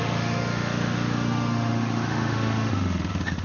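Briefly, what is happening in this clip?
Polaris ATV engine running while it tows a loaded firewood cart.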